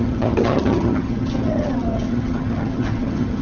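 Lid of a top-loading washing machine being lifted, a few knocks and clatters about half a second to half a second in, over a steady low hum.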